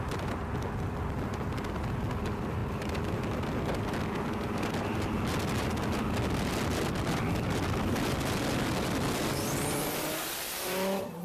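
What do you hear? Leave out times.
Twin-turbocharged 8.3-litre V10 of a 2006 Dodge Viper SRT-10 accelerating hard alongside, very loud and building.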